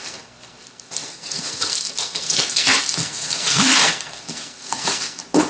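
Packing tape being ripped off a cardboard box in several pulls, with the cardboard rustling and scraping as the flaps are opened.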